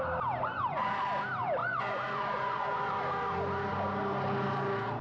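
Fire-engine siren wailing in fast, repeated sweeps up and down, with several siren tones overlapping. A low steady rumble comes in near the end.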